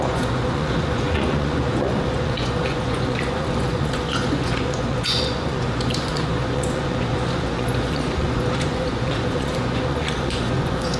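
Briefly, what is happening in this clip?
Eating sounds from king crab: wet squishing and chewing as the meat is pulled from the shell and eaten.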